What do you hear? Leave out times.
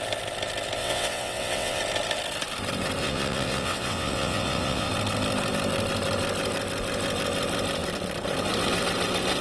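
Vintage ANFOE toy electric motor, a coil driving a star-shaped iron rotor, running with a fast, even buzzing rattle. Its tone shifts several times as the supply voltage is changed.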